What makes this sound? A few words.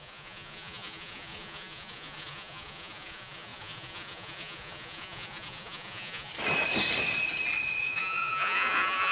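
water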